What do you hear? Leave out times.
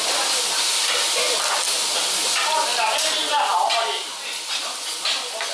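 Busy restaurant din: a steady hiss of kitchen noise runs throughout.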